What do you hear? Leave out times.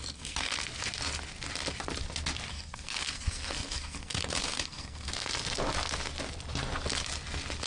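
Chunks of gym chalk being crushed and crumbled, with irregular sharp crunches and crackles and softer crumbling between them.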